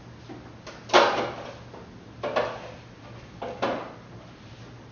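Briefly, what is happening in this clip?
Refrigerator door being opened and shut while things are taken out, heard as a string of separate knocks and clunks.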